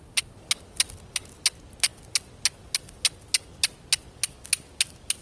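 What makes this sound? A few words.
flint and steel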